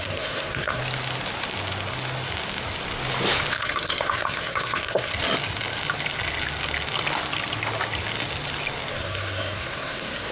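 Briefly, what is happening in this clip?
Water splashing and dripping in a clay pot as raw pig ears are washed by hand, with water pouring off a lifted ear back into the pot.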